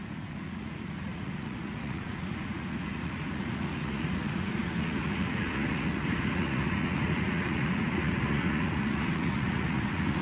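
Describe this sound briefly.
Gas-powered roof saws running steadily as firefighters cut through the roof to vent the fire.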